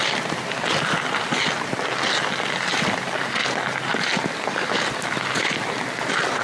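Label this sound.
footsteps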